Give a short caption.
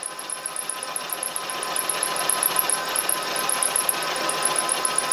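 Vertical milling machine running.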